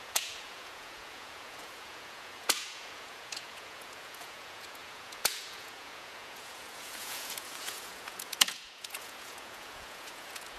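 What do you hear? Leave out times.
Dry dead branches being snapped by hand off a fallen tree: sharp cracks, a few spaced single snaps.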